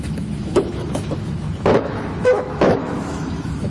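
Short rustles and scrapes of vinyl camouflage film being pressed and smoothed by hand onto an ATV's plastic rear fender, with a brief squeak about halfway through. A steady low hum sits underneath.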